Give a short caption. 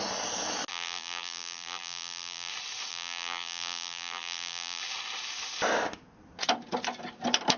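Gas torch flame burning with a steady hiss, heating a steel exhaust pipe so it can be bent.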